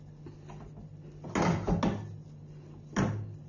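Wooden spoon knocking against a nonstick frying pan while a thick semolina-and-cheese dough is worked. There are four sharp knocks in the second half, two close together and then two more, over a faint steady low hum.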